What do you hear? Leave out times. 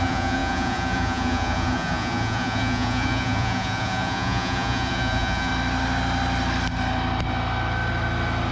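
Tractor engine running steadily at an even speed, a low drone with a thin steady whine above it.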